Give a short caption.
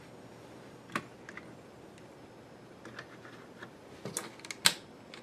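Scattered light clicks and taps of hands handling the opened Epson HX-20's plastic case, circuit boards and ribbon cables.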